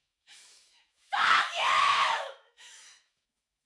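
A woman screaming: two loud, ragged screams a little over a second in, followed by a short, fainter cry.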